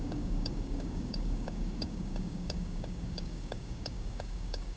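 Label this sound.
turn signal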